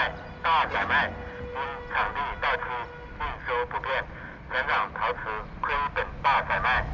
Selling china in Shangri-La, China - Selling china
Consumer advertising on a porcelain sales booth in Shangri-La, 香格里拉县, Xiānggélǐlā xiàn, 27° 50′ N, 99° 36′ O